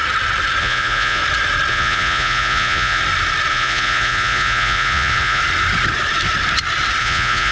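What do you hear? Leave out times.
Battery-powered radio-controlled side-by-side buggy driving, heard from a camera mounted on the car: a steady motor and gear whine over rumble from the tyres on the road.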